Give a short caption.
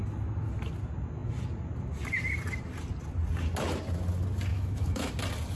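Skateboard on a concrete wallride.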